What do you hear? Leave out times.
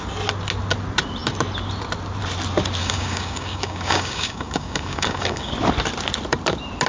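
Twine being wrapped and pulled tight around a wooden post and log wall, with scattered small clicks, creaks and knocks from the cord and wood being handled.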